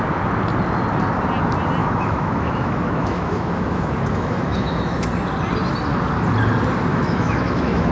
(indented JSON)
{
  "title": "Contención Island Day 48 inner southeast - Walking to the sounds of Contención Island Day 48 Sunday February 21st",
  "date": "2021-02-21 10:04:00",
  "description": "Snatches of talk as people run\nwalk\nand wait to cross\nFathers push buggies\nof sleeping babies\nThe runners wait\ncheck their time\nhands on knees\nJackdaws explore\na chimney",
  "latitude": "55.00",
  "longitude": "-1.61",
  "altitude": "67",
  "timezone": "Europe/London"
}